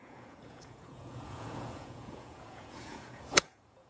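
Lob wedge striking a golf ball off the turf on a short pitch shot: one sharp click near the end. Before it comes a low rushing background noise that builds over a few seconds.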